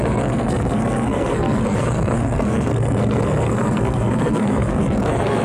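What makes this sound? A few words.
light aircraft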